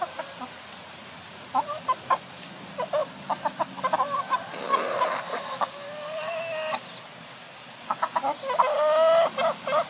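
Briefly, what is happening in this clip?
Flock of hens clucking, with clusters of short calls repeating throughout as they feed on corn cobs.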